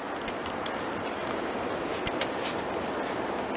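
Trekking-pole tips clicking against the trail, a few sharp, irregularly spaced ticks with a cluster of three about two seconds in, over a steady rushing hiss.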